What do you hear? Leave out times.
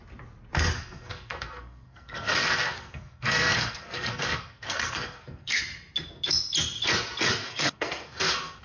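Clicks, knocks and metal clatter of solar-mounting hardware being fitted by hand: a saddle fastened onto a mounting foot and an aluminium rail set into its brackets.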